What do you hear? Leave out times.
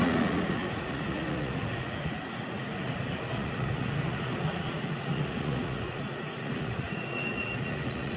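Caterpillar 320D hydraulic excavator working: its diesel engine runs loud and steady under load.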